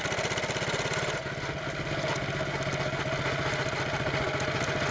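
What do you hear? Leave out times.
Quarter midget race car's small single-cylinder engine running hard on track, heard from a camera mounted on the car.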